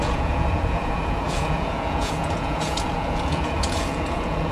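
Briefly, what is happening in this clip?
Short hisses from an aerosol spray-paint can, about a dozen quick separate bursts as paint is dabbed on in spots, over a steady low rumble.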